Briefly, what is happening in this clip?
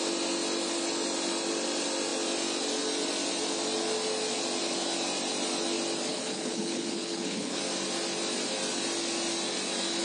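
Steel tube mill running, its drive and roll stands giving a loud, steady mechanical hum with several held tones.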